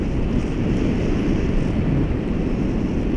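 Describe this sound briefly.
Airflow of a tandem paraglider in flight buffeting the camera microphone: a loud, steady wind rumble that rises and falls.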